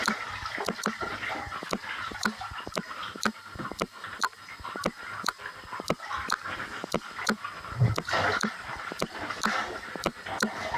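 Bathwater sloshing and splashing as a person in waterproof clothing and boots shifts about in a filled bathtub, with many sharp, irregular clicks and taps, about two a second.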